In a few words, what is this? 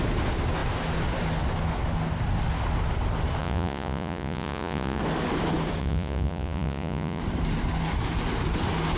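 ocean waves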